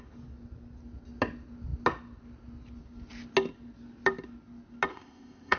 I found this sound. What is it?
Sound effects > Objects / House appliances
WOODImpt-Samsung Galaxy Smartphone, CU Board Hits Nicholas Judy TDC
Wooden board hits.